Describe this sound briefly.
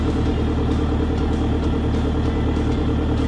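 JCB 3CX backhoe loader's diesel engine running steadily.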